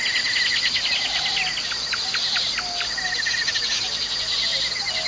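Outdoor birds and insects chirping: a steady run of rapid high chirps, with dense ticking chirps in the first half and a few short, faint whistled calls in the middle.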